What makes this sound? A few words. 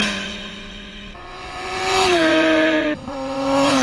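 motorcycle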